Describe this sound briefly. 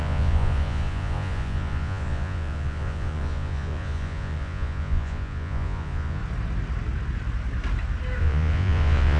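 1999 GMC K3500 pickup truck's engine running as the truck plows snow.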